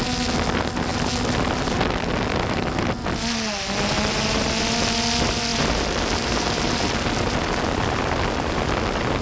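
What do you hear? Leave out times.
DJI Phantom 2 quadcopter's motors and propellers buzzing steadily, recorded by the camera riding on the drone, with wind rushing over the microphone.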